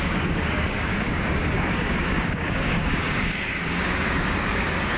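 Wind buffeting the microphone of a camera carried along on a bicycle ride: a steady, loud rush with a rumble underneath.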